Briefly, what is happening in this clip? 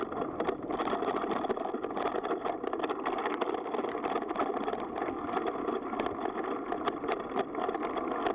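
Bicycle rolling along a gravel track: a steady rumble of tyres on loose stone with a constant hum and frequent small clicks and rattles.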